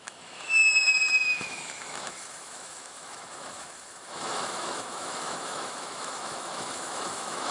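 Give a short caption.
Firework fountain spraying sparks with a steady rushing hiss.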